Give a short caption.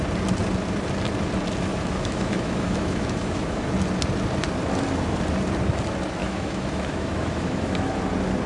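Steady outdoor road rumble with a low hum and wind on the microphone while a group of mountain bikes rolls past on a cleared road.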